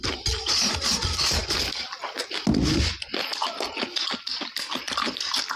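A man chewing crispy fried pork fat cracklings with his mouth open: dense, rapid crunching with wet smacking mouth sounds.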